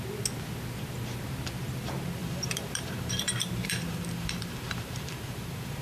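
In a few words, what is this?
belt buckle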